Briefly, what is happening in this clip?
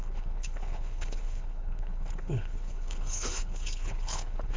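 A person eating close to the microphone: chewing and crunching a mouthful of beef taco pasta shells, with scattered small clicks and mouth noises.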